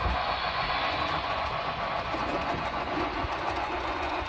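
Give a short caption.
Model freight train of hopper cars running along the layout track: a steady rolling rumble of wheels on rails.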